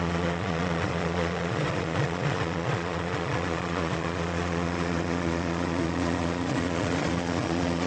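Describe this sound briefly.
Shantui SD16 crawler bulldozer's diesel engine running steadily as it pushes earth.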